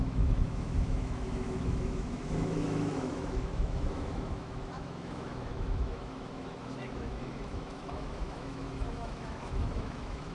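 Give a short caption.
City street sound: a motor vehicle's engine running close by with a steady low rumble, amid traffic and passers-by's voices.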